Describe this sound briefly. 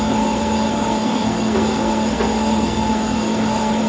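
Steady electrical hum: a constant low drone with a fainter, higher tone above it, unchanging throughout.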